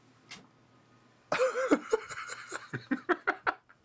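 A man laughing, starting about one and a half seconds in with a drawn-out voiced laugh that breaks into a quick run of short chuckles, then stops just before the end.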